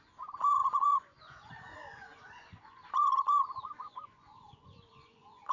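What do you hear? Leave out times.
Zebra dove (perkutut) cooing: a run of short rolling phrases, each a quick trill of notes on one pitch.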